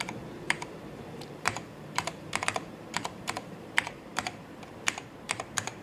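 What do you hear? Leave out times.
Typing on an IBM PC Convertible's keyboard.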